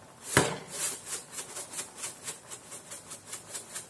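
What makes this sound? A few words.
herb shaker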